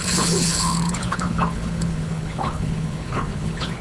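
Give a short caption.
Spinning reel ticking as line is wound in against a hooked pike on a bent rod, over a faint steady low hum.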